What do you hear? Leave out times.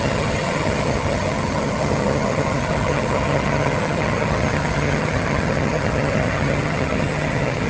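Ocean surf breaking and washing up a sandy beach.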